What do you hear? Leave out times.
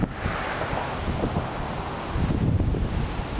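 Strong, gusty wind blowing across the microphone: a loud rushing noise with low buffeting that swells and eases with the gusts.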